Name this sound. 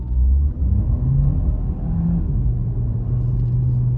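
car engine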